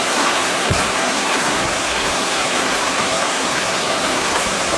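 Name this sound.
floodwater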